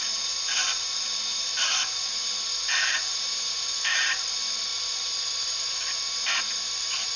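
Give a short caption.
TDR 82B drill grinder's motor humming steadily, with a dozen or so short, sharp metallic clicks and scrapes as the wheel dresser's arm and fittings are handled and set to the 90-degree position.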